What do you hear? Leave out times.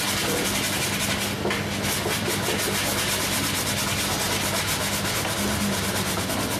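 Oil-painting brush scrubbing rapidly back and forth on stretched canvas, a dry rubbing scratch, working in painting medium alone to soften an edge.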